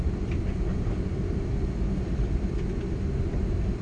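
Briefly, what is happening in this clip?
Airbus A330-200 heard inside the cabin, a steady low rumble while the jet taxis and lines up on the runway.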